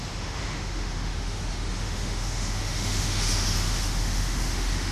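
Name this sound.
train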